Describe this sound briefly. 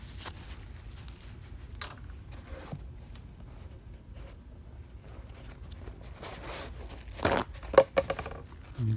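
Paper towel rubbed and wiped around inside an oily open steering gearbox housing: faint rustling, crinkling and scrubbing.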